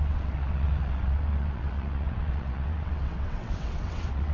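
Steady low rumble and hiss of outdoor background noise, with a brief louder hiss about four seconds in.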